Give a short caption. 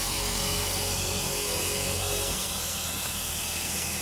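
Kelderman air-ride suspension dumping air from its airbags with a steady, loud hiss as the truck lowers all the way down.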